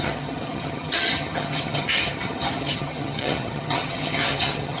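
Several sharp metal clanks and knocks, the loudest about a second in, from a steel engine hoist and engine stand being handled and shifted.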